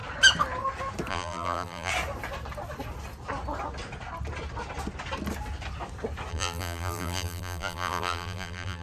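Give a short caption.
Hens clucking in the coop in short, wavering calls.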